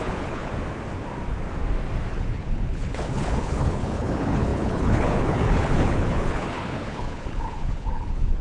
午沙港, Beigan Township - Sound of the waves
Sound of the waves, Very hot weather, Small port
Zoom H6 XY
馬祖列島 (Lienchiang), 福建省 (Fujian), Mainland - Taiwan Border, 13 October 2014